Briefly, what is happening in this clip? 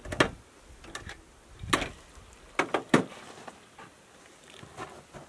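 Hot pickling brine poured from a stainless steel pot into glass mason jars packed with eggs.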